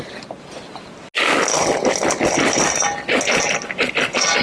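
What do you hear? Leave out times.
Vegetable dumpling filling of chopped cabbage, garlic chives and crumbled tofu being added to a stainless steel bowl and mixed, with crunchy, squishy rustling.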